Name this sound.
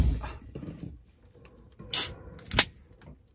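sizzling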